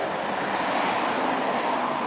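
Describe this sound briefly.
Highway traffic passing close by, heavy trucks and cars one after another.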